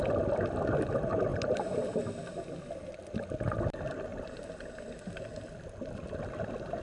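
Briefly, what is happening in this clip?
Muffled underwater noise heard through a dive camera's waterproof housing.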